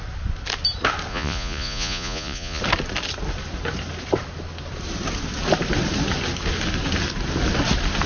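Dry twigs and woody debris crackling and snapping many times, denser and louder in the second half, over a steady low engine hum.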